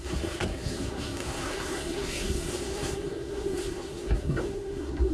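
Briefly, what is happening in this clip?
Cabinet or interior doors of a camper being opened and shut.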